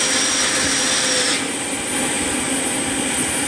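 Small model gas-turbine engine of an RC MD 600N helicopter running, a steady jet-like rush. A thin high whine and a lower tone in it stop about a second in, and the sound drops slightly.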